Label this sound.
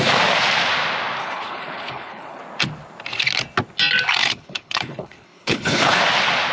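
rifle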